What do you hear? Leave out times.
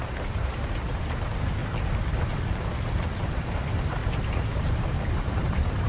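Steady outdoor noise: an even hiss with a fluttering low rumble of wind on the microphone.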